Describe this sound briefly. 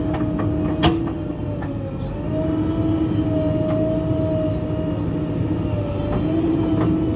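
Diesel engines of a JCB backhoe loader and a farm tractor running at a steady pitch that dips slightly now and then.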